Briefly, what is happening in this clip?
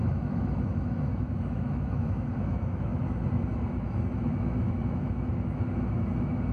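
Scania DC13 six-cylinder diesel of a double-decker coach droning steadily, heard inside the upper-deck cabin.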